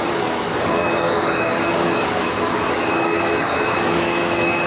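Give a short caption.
Panasonic MC-V5005 bagged upright vacuum with a 12-amp motor running steadily as it is pushed over a hard tile floor, a constant rushing hiss with a steady motor tone.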